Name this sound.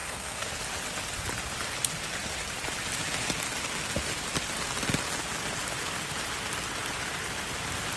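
rain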